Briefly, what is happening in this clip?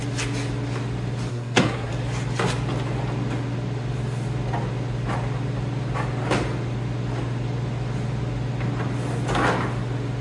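Plastic fender parts being handled and fitted against the side-by-side: scattered knocks and clicks.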